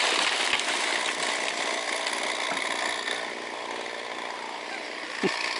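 A felled tree's crown crashing down, branches cracking and snapping for the first second or so. Then a two-stroke chainsaw idling steadily, louder over the last second and a half.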